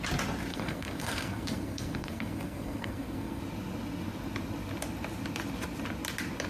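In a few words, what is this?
boiling water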